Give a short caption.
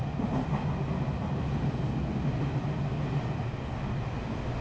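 Taiwan Railways Fu-Hsing passenger coach running on the rails, heard from inside the car: a steady low rumble of wheels on track.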